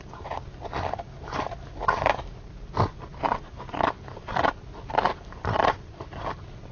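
A dog gnawing a fresh beef bone: a run of short crunching bites, its teeth grating on the bone about twice a second, dying away near the end.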